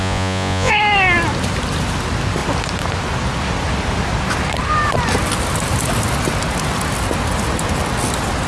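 Siamese cat meowing: one drawn-out meow falling in pitch about half a second in, then a shorter call with a few sharp clicks around four and a half seconds in.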